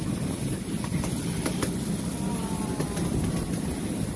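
Miniature railway train running along the track, heard from on board its open carriage: a steady rumble of wheels on rails with a few faint clicks.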